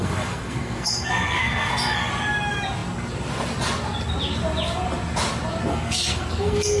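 A rooster crows once about half a second in, a single call of nearly two seconds that falls slightly in pitch. A few short squeaks and light clicks follow later.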